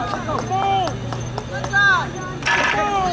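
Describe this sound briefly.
Spectators shouting and yelling encouragement to the hurdlers, over a steady low hum.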